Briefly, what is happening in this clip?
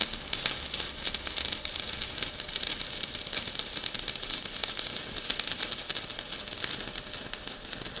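Stick (shielded metal arc) welding: a thin 2 mm electrode at about 40 amps DCEN crackling and sizzling as it runs a bead on thin 1.5 mm steel tube without burning through.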